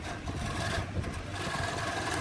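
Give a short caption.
Turning tool cutting into a spinning wooden vessel on a wood lathe: a continuous rasping scrape of wood being shaved away, broken by a few brief dips where the cut eases.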